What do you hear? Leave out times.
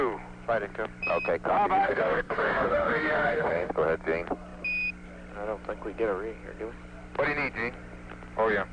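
Apollo air-to-ground radio link: a steady hum and hiss on the line, carrying indistinct radio voices.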